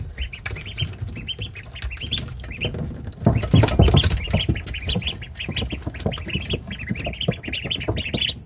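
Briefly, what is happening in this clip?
Ducklings peeping continually in quick, high notes, with scattered taps and clicks as they feed and drink from the dishes.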